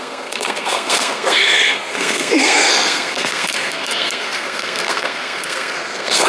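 Foil balloon being handled: scattered crinkles and taps on its surface. The loudest is a short squeak sliding down in pitch about two and a half seconds in.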